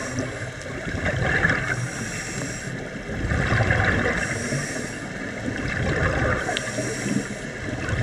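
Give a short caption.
Scuba diver breathing through a regulator underwater.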